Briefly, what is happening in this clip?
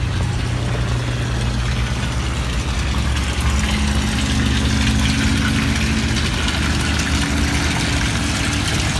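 A steady low engine hum of an idling engine.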